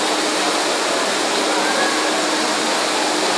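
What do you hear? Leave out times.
Steady rushing noise of splashing water and a distant crowd echoing in an indoor swimming pool hall.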